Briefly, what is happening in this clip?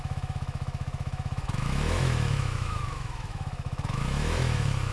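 Suzuki V-Strom 250SX's single-cylinder engine through its stock muffler, revved in neutral.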